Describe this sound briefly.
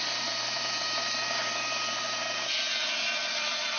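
Old belt-driven table saw running steadily with a constant whine, its blade cutting through wooden boards a few times.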